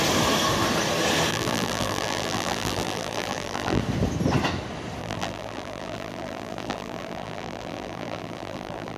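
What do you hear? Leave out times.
JR East E231 series 0 electric commuter train pulling away.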